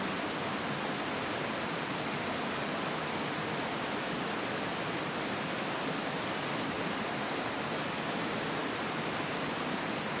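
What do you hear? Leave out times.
Small waterfalls cascading over rock ledges in a narrow gorge: a steady, even rush of falling water that does not change.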